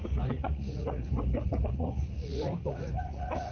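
Chickens clucking: a run of short, repeated calls.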